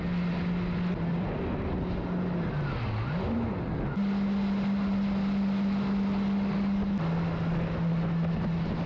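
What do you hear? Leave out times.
Yamaha jet ski engine running at speed, a loud steady drone whose pitch steps up and down several times as the throttle changes.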